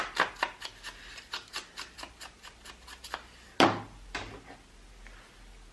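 Quick dabbing taps as the edges of a paper card are inked with distress ink, about five taps a second, then a loud knock about three and a half seconds in and a lighter knock just after.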